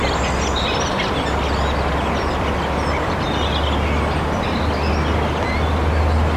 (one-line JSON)
{"title": "erkrath, neandertal, waldatmo am hang", "description": "mittags am berghang im laubwald - hören in das tal - leichte winde, vogelstimmen, vereinzelte tierlaute\nsoundmap nrw:\nsocial ambiences/ listen to the people - in & outdoor nearfield recordings", "latitude": "51.22", "longitude": "6.95", "altitude": "100", "timezone": "GMT+1"}